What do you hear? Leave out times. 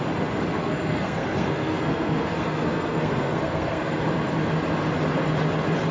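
Passenger coaches rolling past close by at speed: a steady rumble of wheels on rail with a low hum underneath.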